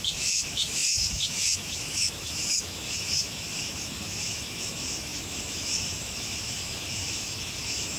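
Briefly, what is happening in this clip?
Insect chorus of crickets or cicadas: a steady high-pitched shrilling with rapid pulses.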